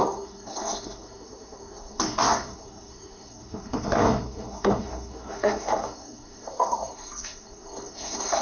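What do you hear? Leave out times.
Metal cookware clanking in a stainless steel sink: a run of sharp knocks.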